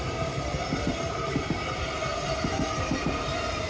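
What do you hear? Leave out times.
Melbourne Metro X'Trapolis electric suburban train passing at close range: its wheels clack over the rail joints in a quick, uneven run of knocks under a steady whine.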